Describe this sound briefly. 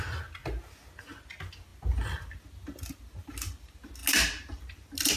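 A long thin stick, held crosswise in a French bulldog's mouth, knocking and scraping against a wooden door frame and wall. It makes several sharp knocks.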